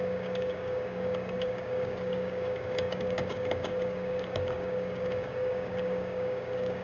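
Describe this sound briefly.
Typing on a computer keyboard: irregular key clicks, entering a command. Under it runs a steady electrical hum.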